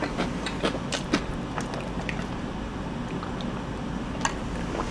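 Close-miked chewing of crispy fried chicken: crisp crunching clicks for the first two seconds or so, then quieter, with one more click near the end.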